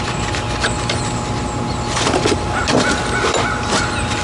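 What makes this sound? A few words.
hand tools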